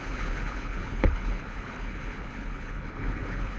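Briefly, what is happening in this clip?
Wind rush over the camera and the motorcycle's engine and tyres, steady while cruising at road speed.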